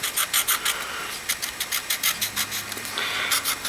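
A permanent marker scribbled in quick short strokes over the metal seating edge of an engine valve, a rapid scratchy rubbing of several strokes a second. This is the marker trick: the ink coats the valve's contact area so that lapping will show where it seats.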